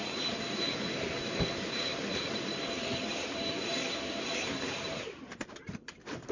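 Stick vacuum cleaner running steadily with a high whine, switched off about five seconds in, followed by a few light knocks and clicks.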